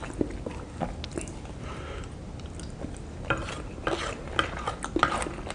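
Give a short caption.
Chewing and mouth smacks of noodles and fried tofu, with a wooden spoon scraping and tapping against a plate. Many short, irregular clicks throughout.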